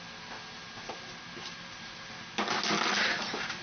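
Plastic spring clamps clattering as they are picked up and handled: a few faint clicks, then about two and a half seconds in a loud jumble of knocks and rattles lasting about a second.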